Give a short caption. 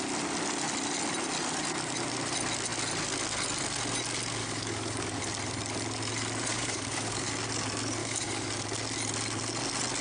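Honda Recon 250 ATV's single-cylinder four-stroke engine running while the quad is ridden.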